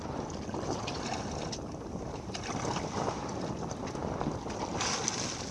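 Wind buffeting the microphone over the wash of choppy sea water around a small boat, a steady rushing noise, with a brighter hiss from about four and a half seconds in.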